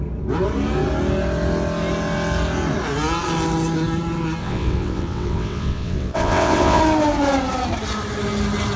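Race car engines at high revs: one car's engine note holds, drops briefly at a gear change and climbs again. About two-thirds of the way through, a louder car takes over, its engine note falling as it goes by.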